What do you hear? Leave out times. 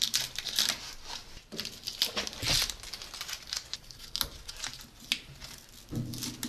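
Blue painter's tape being peeled off a tractor's painted dash around the gauges and crumpled in the hand: short, irregular rips and crinkles.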